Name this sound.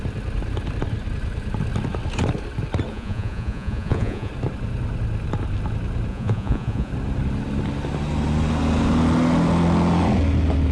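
motorcycle engine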